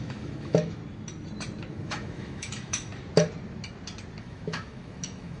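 Irregular light metallic clicks and clinks of hand tools and engine parts being handled, with sharper knocks a little under a second in and again about halfway through.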